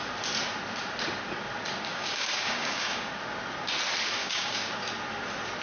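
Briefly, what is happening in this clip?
Brown paper bag crinkling and rustling as a kitten pounces on it and paws at it, in five short bursts.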